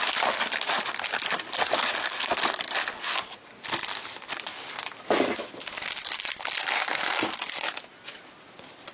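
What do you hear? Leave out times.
Plastic wrapping crinkling, crackling and tearing as a sealed box of 2012 Certified football cards is stripped and its card packs are ripped open. The crackle is dense and busy throughout.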